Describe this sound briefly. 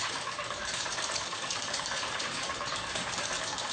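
Electric-motor-driven crank-and-wheel mechanism with an aluminium frame running at speed, giving a steady fast mechanical clatter of rattling metal parts.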